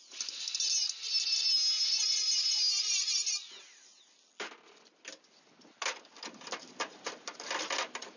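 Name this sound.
grinder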